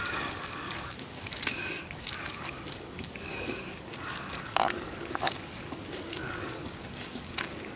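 Scattered crackling and rustling clicks as a cast net full of small fish is handled on muddy ground.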